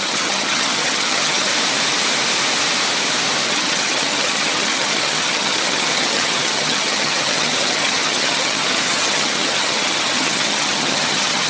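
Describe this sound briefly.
Fountain water jets shooting up and splashing back into the pool.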